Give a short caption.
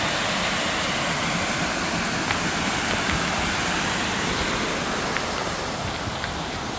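Small waterfall cascading over rock ledges.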